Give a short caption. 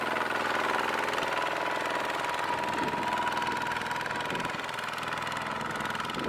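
Kubota ZT155 power tiller's single-cylinder diesel engine running under load as the tiller and its loaded trailer work through sticky mud.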